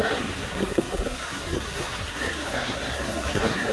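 Wind buffeting the microphone in a steady low rumble, with faint voices in the background now and then.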